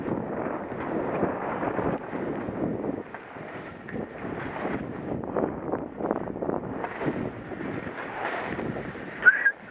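Wind rushing over a skier's action-camera microphone, mixed with skis scraping and hissing over packed snow in uneven surges. Near the end comes a brief high squeal.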